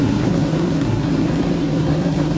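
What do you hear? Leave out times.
Sonali 170FD 7.5 hp single-cylinder 208 cc petrol long-tail outboard engine running steadily, driving a boat under way.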